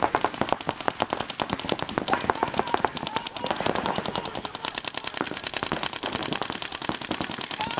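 Paintball markers firing in rapid, overlapping streams of shots, more than ten a second, without a break.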